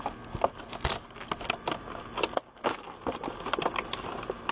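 Plastic product packaging being handled and worked open: a run of irregular clicks and crackles.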